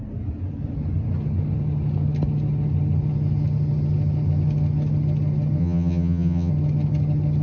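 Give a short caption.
John Deere 9500 combine's diesel engine running with the unloading auger emptying the grain tank into a truck.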